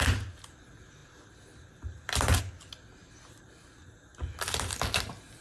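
Chef's knife on a plastic cutting board, pressing and chopping Persian cucumber pieces: three short bursts of clicky knocks about two seconds apart.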